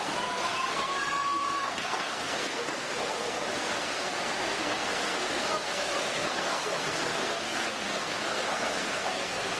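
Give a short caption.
Spectators cheering and shouting in an echoing indoor swimming-pool hall: a steady roar of many voices, with a few louder single shouts rising above it.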